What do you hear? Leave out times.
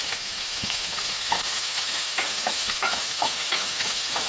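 Sliced shallots frying in hot oil in a nonstick wok, a steady sizzle, while a wooden spatula stirs them, scraping and tapping against the pan.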